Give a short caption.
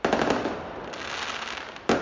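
Aerial fireworks bursting overhead.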